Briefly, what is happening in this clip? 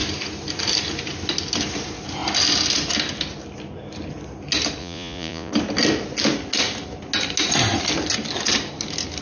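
Irregular clicks, taps and rattles of a Greenworks lawn mower's metal handle tubes and plastic clamp knob being handled, fitted together and tightened during assembly.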